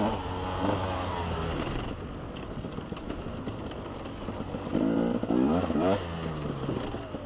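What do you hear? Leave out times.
KTM 250 EXC two-stroke enduro engine revving hard through the gears. Its pitch climbs in repeated rising sweeps and drops back as the throttle is eased, with a couple of steadier, lower stretches between the bursts.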